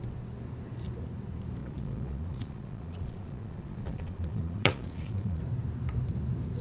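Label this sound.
tweezers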